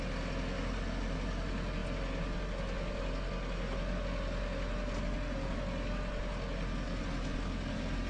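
Case IH Farmall 110C tractor's diesel engine running steadily, heard from inside the closed cab.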